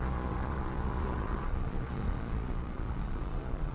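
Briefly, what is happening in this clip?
Yamaha R15 V3's 155 cc single-cylinder engine heard from the rider's seat under hard acceleration, its pitch rising in several steps as it is taken up through the gears. Later it falls as the bike eases off.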